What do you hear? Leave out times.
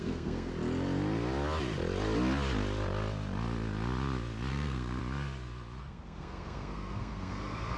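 Dirt bike engines revving as riders come along a dirt trail and pass by one after another, the pitch swinging up and down with throttle and gear changes.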